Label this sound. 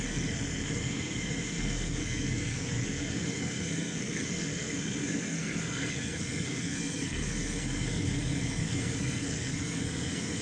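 chamber air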